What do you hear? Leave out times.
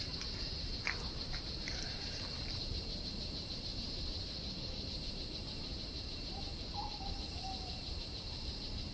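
Rainforest insect chorus.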